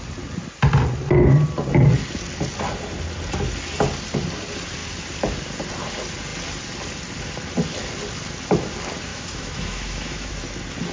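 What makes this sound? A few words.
frying pan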